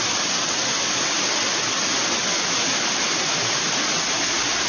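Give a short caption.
Small waterfall pouring over a stepped rock ledge into a pool, a steady rush of falling water.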